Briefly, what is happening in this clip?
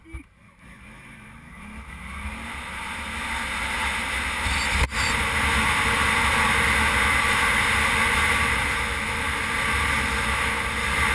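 Wind rushing over a helmet-mounted microphone, with the Suzuki V-Strom 650's V-twin engine running at speed.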